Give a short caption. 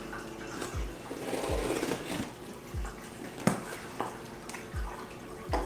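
A cardboard shipping box being opened by hand: packing tape slit with a small blade and the flaps pulled apart, with scraping, rustling and sharp knocks of the cardboard.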